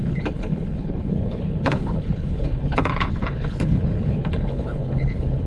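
Steady low rumble of a small fishing boat's engine idling at sea, with a few short knocks and rattles about one and a half and two and a half seconds in.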